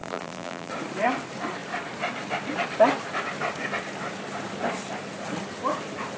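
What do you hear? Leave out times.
A German Shepherd panting faintly as it trots at heel, with a few light clicks and small sounds mixed in.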